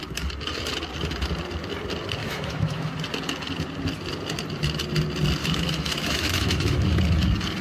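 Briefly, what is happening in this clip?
A 16mm-scale model train running, heard from a camera riding on one of its wagons: a continuous rattle of wagon wheels clicking over the track, with the running of the Roundhouse 0-6-0 electric loco.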